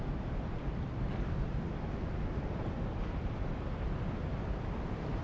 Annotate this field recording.
La mer et quelques oiseaux. ambience vide. Sea and somes birds.Quiet soundscape. April 2019.